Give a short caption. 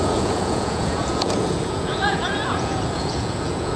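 Steady roar of a twin-engine jet airliner flying past at altitude, swelling and easing slowly.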